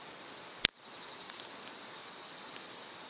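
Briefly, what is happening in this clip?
Cedar firewood burning on an open ground fire, crackling with irregular sharp pops. A stream rushes steadily underneath, and insects trill faintly.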